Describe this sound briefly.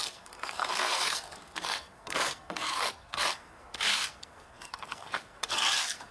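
Crumbly lead fragments from a broken-up lead-acid battery being scraped off a rubber mat with a small metal scoop and tipped into a metal bowl: a long run of short, irregular gritty scraping and rattling strokes with brief pauses between.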